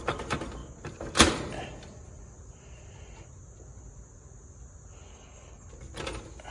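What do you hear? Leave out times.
Clicks and knocks from parts and wiring being handled inside an air-conditioner condenser's metal electrical compartment.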